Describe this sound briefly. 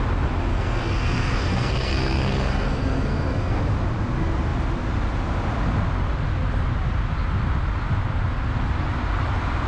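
Steady low road and wind rumble from a moving car.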